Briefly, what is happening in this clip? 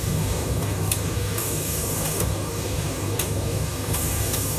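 A wooden spoon stirring noodle soup in a pan.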